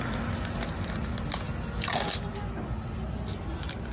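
Paper and plastic parcel packaging handled and torn open by hand: light crinkling and small clicks, with one short louder rip about halfway through.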